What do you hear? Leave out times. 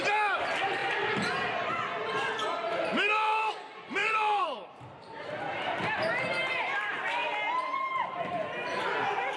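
Sound of a basketball game in play in a gym: a crowd talking and calling out.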